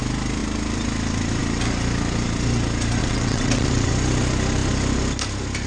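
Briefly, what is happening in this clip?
Engine of the motor vehicle towing a roping-dummy sled, running steadily as it drives across the arena.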